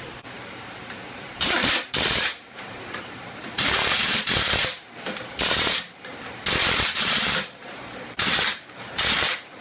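Impact wrench hammering in about ten short bursts, mostly in pairs, starting about two seconds in, as it runs down and tightens the axle shaft flange bolts on a 14-bolt full-floating rear hub.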